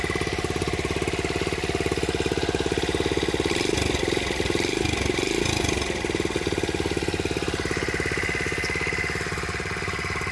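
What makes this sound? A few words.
motorcycle engine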